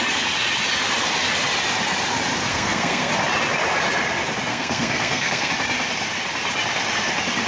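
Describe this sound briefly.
Express passenger train of LHB coaches passing close at speed: steady rush of wheels on rail with clickety-clack.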